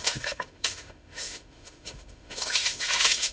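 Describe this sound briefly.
Pages of a handmade paper journal being turned by hand, the paper rustling in a few short bursts.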